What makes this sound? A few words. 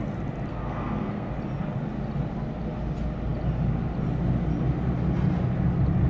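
rumble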